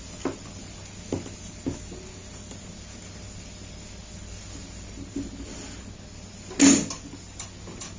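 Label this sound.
sewing machine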